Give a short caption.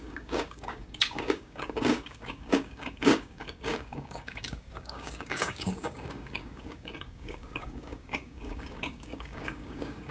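Close-miked chewing and crunching of spicy green papaya salad with rice noodles.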